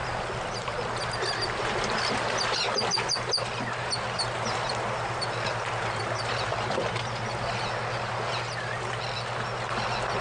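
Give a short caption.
Outdoor nature ambience: a steady background hiss with a low hum, and scattered bird calls.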